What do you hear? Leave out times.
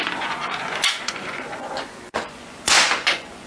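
Cap-firing model pistols, a Hi-Power model gun first, shooting caps: a string of sharp cracks at irregular spacing, about twenty in all.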